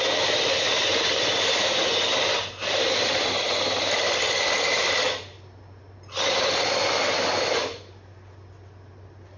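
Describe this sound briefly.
Two 12 V 555 reduction-gear DC motors driving a metal RC tank along its motorcycle-chain tracks under remote control. They run in stretches that stop and restart many times.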